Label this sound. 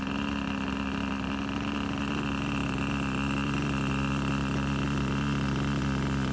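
model engine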